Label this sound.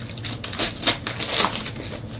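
card pack wrapper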